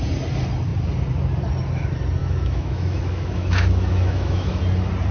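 Steady low rumble of a car engine running, growing a little stronger about three and a half seconds in, with three short sharp clicks, one about three and a half seconds in and two near the end.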